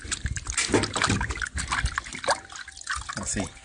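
Water splashing and dribbling in a glass bowl as hands rub and rinse a piece of cooked snail meat, in a run of irregular small splashes.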